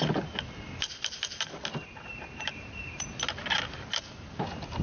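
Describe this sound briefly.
A string of light metallic clicks and rattles from a single-shot shotgun being reloaded: the action worked open and shut and a .38 Special cartridge handled in the 12 gauge adapter.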